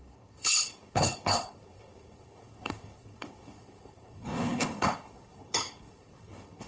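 A small glass bowl and a metal spoon clinking against dishes and being set down on the counter: a handful of sharp clinks, the loudest about half a second in, and a brief scraping shuffle midway.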